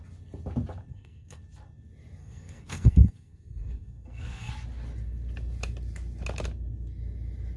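Handling noise: scattered light clicks and knocks on the open projector's plastic chassis, with one loud thump about three seconds in, followed by a steady low hum.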